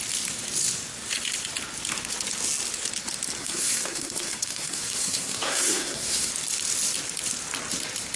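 Many abacuses being worked at once: a dense, irregular clicking of beads flicked by fingers, mixed with paper rustling and pencil scratching.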